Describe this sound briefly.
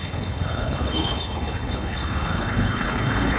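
A motor vehicle's engine running on a street, a low rumble that grows steadily louder as it draws closer.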